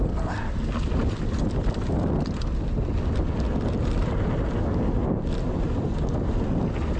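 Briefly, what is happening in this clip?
Wind rushing over the camera microphone as a mountain bike rides a downhill trail, with tyre noise and the bike rattling over bumps.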